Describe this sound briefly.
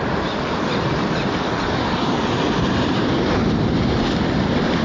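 Sea surf washing in and breaking against a rocky shoreline ledge.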